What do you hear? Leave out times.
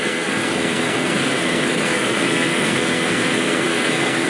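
Steady aircraft engine noise heard from aboard the aircraft.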